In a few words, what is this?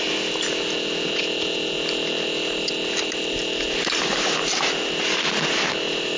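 fishing reel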